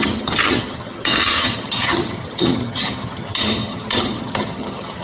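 Metal spatula scraping and stirring thick, wet beetroot halwa around a heavy iron kadai over a high flame, with a scraping stroke about every two-thirds of a second. A low steady hum runs underneath.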